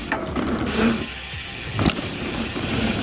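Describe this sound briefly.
Mountain bikes ridden fast down dirt trails: tyres rolling on dirt, with sharp knocks from landings and frame rattle. The rear freehub ratchet buzzes while the bikes coast. The sound drops out briefly several times.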